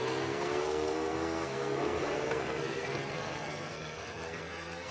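A motor vehicle's engine running with a steady hum, strongest about two seconds in and then slowly fading.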